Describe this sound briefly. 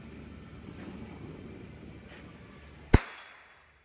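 Oxy-fuel brazing torch flame hissing steadily.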